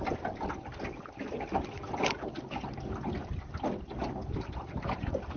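Lake water lapping and splashing against the hull of a small metal boat under way, an irregular patter of small splashes with no engine tone.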